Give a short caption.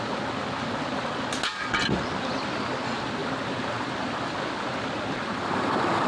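Mountain stream running over rocks.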